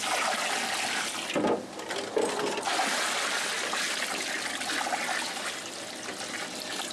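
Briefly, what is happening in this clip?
Water pouring from a large plastic container into a deep utility sink, splashing onto the water already in it. The pour runs steadily.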